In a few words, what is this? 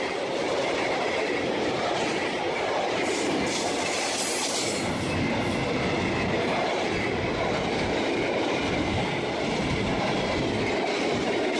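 freight train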